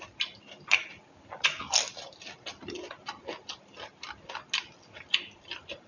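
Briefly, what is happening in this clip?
Close-miked eating of pani puri.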